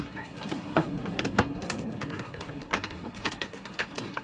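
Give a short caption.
Irregular sharp taps and slaps of freshly landed mackerel flapping against the fibreglass boat and tackle, over the steady wash of the sea against the hull.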